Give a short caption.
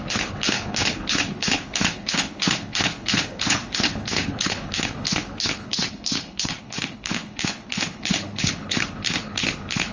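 Pneumatic radial shockwave therapy handpiece (SW9 machine, No. 3 transmitter head) firing against the shoulder.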